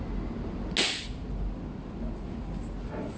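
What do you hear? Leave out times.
Riflescope turret clicks on an ohhunt Guardian 1-6x24, set at 1/5 MIL per click.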